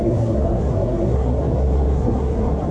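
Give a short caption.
Steady low rumble of background noise in a small eatery, even throughout with no distinct events.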